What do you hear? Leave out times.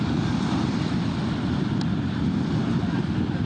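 Steady wind noise on the microphone over small waves washing onto the shore, an even rushing sound with no breaks.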